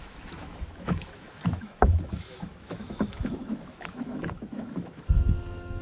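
Small waves lapping against a fiberglass bass boat's hull, with scattered light knocks and clunks on the boat. About five seconds in, wind starts buffeting the microphone and a steady motor hum comes in.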